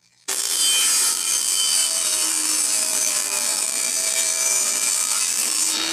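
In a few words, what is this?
table saw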